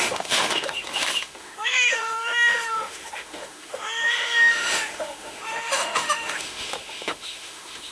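A cat meowing for food: three drawn-out meows of about a second each, with a couple of sharp clicks in the first second and a half.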